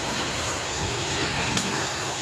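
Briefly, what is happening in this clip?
Steady rushing of a fast, muddy flooded river.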